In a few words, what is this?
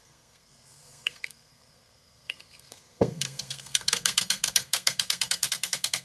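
selector switch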